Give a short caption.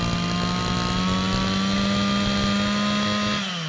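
Stihl FS 2600 brush cutter's 26 cc two-stroke engine running as its fuel mixture is tuned.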